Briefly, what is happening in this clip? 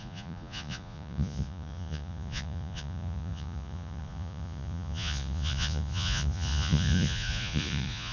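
RC rock racer's brushless motor and drivetrain whining in repeated bursts of throttle, with tyres and chassis scraping and knocking on wooden planks and logs as it crawls over them. There are many short sharp knocks.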